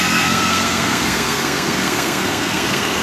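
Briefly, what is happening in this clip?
Motorcycle engine running on the move, its pitch rising and falling with speed, with other road vehicles passing close by.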